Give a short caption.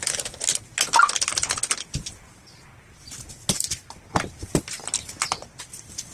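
Hand tools and small metal and plastic engine parts being handled.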